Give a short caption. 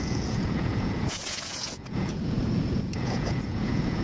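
Drilling machine running steadily as a twist drill bores holes through a steel disc under coolant.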